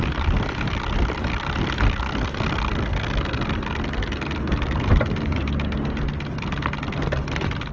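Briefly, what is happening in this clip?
A cardboard card taped to a bicycle, flapping against the spokes of the turning wheel, making a fast buzzing run of clicks that imitates a motorcycle engine. It gets a little louder and softer with the riding speed.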